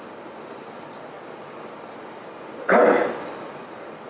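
A single short, loud cough from a man, about three seconds in, over faint room hiss.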